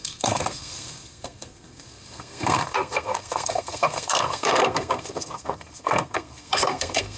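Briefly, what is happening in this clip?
Runs of rapid metallic clicking from a hand ratchet and spanner turning the lock nut on an accelerator pedal stop screw.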